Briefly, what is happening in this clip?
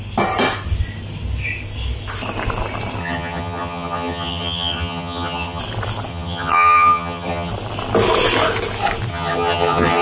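Potato masala gravy simmering in a metal pan while a metal spoon stirs it.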